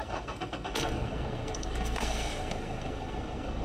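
The warm 2.5-litre YD25 turbodiesel of a Nissan Pathfinder is cranked by the starter, catches and settles into idle, heard from inside the cab.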